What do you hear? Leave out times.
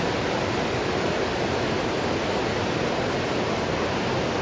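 A rocky brook rushing and splashing over ledges and small cascades, a steady even rush of water.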